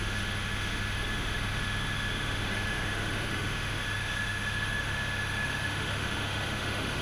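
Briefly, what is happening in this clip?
Helicopter turbine engine and rotor running steadily, heard from inside the cabin, as the helicopter sets down on snow.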